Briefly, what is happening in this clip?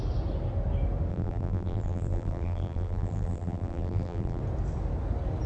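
Outdoor ambience: birds chirping on and off over a steady low rumble.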